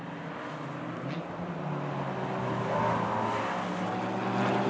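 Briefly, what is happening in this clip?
Track-day cars, mostly Porsches, driving hard past one after another: engine notes climbing and dropping in pitch through the gear changes, with several cars overlapping.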